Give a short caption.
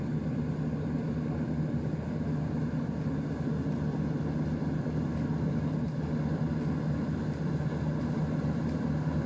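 Yanmar YH700 rice combine harvester running steadily as it cuts standing rice.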